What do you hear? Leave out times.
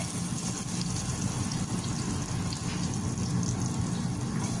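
Sliced onions sizzling in hot oil in a frying pan.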